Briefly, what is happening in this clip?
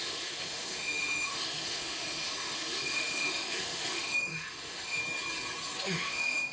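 Steady rushing noise like running or spraying water.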